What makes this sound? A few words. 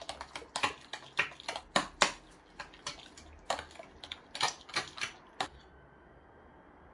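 spoon and bowl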